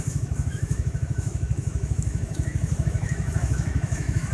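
Motorcycle engine idling steadily: a fast, even low putter.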